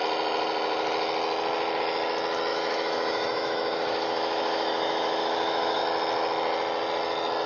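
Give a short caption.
Radio-controlled model dump truck's electric drive motors and gearbox whining steadily under load in mud.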